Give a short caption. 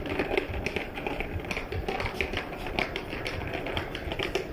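Small plastic wheels of a child's trolley school bag clattering over interlocking paver bricks as it is pulled along.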